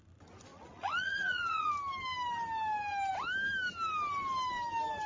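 Siren wailing: the pitch jumps up quickly and then glides slowly down, twice, over a noisy background.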